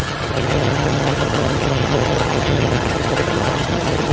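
Chevy Silverado's 6.0-litre V8 idling rough, heard close to the open engine bay, a steady low running sound that a mechanic has put down to a stuck valve.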